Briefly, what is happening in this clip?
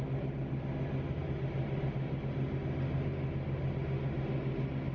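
Diesel engine idling steadily, a deep even drone.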